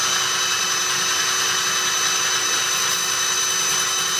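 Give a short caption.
Hilti DD 350 diamond core drill running steadily under load, its bit cutting a wet core into reinforced concrete, together with the suction of a wet vacuum extracting the drilling water: a steady high whine over a loud hiss.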